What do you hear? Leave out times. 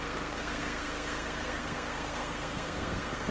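A vehicle engine idling steadily, an even low hum.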